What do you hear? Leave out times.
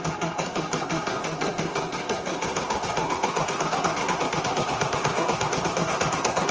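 CNY E900 portable embroidery machine running, stitching a design: a rapid, even chatter of needle strokes under a motor whine that steps up and down in pitch several times.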